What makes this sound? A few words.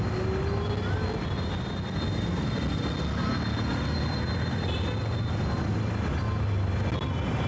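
electric scooter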